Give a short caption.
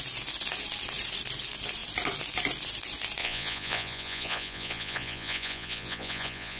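Fresh drumstick (moringa) leaves frying in hot oil with curry leaves and spices in a pan, sizzling steadily as they are fried until completely dry.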